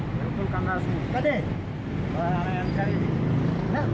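Short bursts of speech, twice, over a steady low hum.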